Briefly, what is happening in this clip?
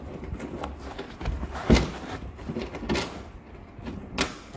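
Gloved hands threading a small nut and washer onto a rock light's mounting stud: scattered light metal clicks and rustling.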